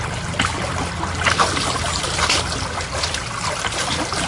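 Shallow creek water trickling and splashing around people wading and working with their hands in it, with three short, sharp splashes spread through.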